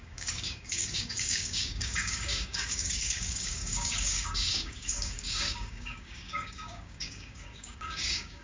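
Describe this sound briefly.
Water squirting from a squeezed rubber enema bulb through its nozzle and splashing into a ceramic sink basin in uneven spurts.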